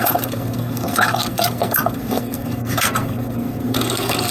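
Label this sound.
sewing machine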